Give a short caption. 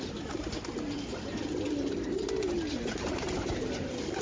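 Domestic pigeons cooing repeatedly in their loft.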